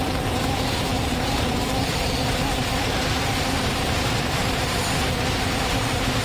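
3DR Solo quadcopter's electric motors and propellers running steadily in flight, heard from the camera mounted on the drone: a steady hum with a couple of held tones over a heavy low rumble.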